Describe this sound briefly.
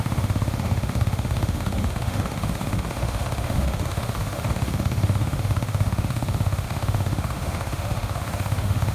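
A vintage Ferguson 35 tractor's petrol/TVO engine and the McCormick F5-112 baler's own petrol engine running steadily together while baling straw.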